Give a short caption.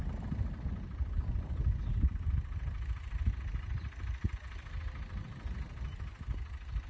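Tractor engine working under load as it pulls a ridging plough across ploughed soil, heard from well down the field as an uneven low rumble.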